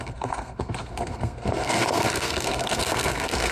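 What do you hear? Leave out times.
Cardboard cereal box being torn open.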